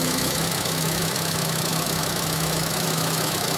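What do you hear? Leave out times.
Honda WB30XN 3-inch water pumps running together, their single-cylinder Honda GX160 petrol engines holding a steady, even run.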